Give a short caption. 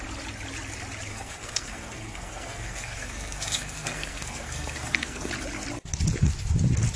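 Shallow forest stream trickling over stones.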